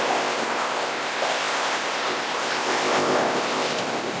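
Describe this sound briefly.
Gentle waves breaking and washing up a beach.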